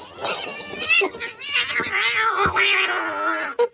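Domestic cat yowling in protest as its pillow is pulled away: a few short rising calls, then one long drawn-out call in the second half.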